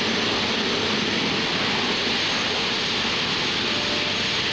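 Short SC.1 vertical take-off jet hovering, its lift jets running with a loud, even, high rushing noise.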